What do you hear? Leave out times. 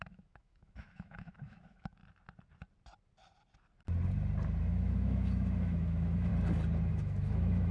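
Light clicks and scrapes of tyres crawling over loose rock.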